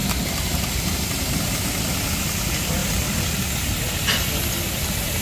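A small live-steam locomotive on 4.75-inch gauge track, chuffing and hissing steadily as it pulls away. A brief high-pitched chirp comes about three and a half seconds in.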